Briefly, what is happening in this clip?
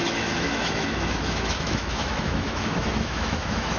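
CN freight train of container well cars rolling slowly past, its wheels clacking over the rail joints, with a faint high squeal now and then as it brakes to a stop for a red signal.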